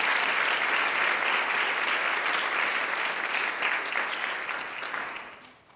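Audience applauding steadily, dying away about five and a half seconds in.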